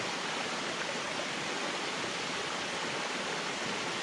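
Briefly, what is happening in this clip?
Waterfall: water falling and rushing over rocks in a steady, unbroken rush.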